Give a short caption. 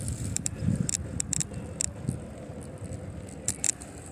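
Riding a bicycle: a continuous low rumble of wind and rolling tyres that swells and fades.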